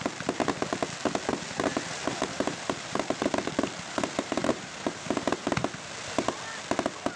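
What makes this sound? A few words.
firework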